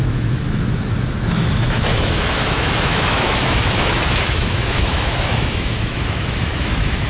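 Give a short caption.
Wind rushing and buffeting over a skydiver's camera microphone under an open parachute canopy, with a low rumble throughout and several louder gusts of air noise.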